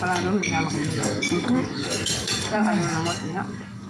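Metal cutlery clinking against a ceramic dinner plate while someone eats, with two sharp clinks about two and a half seconds in.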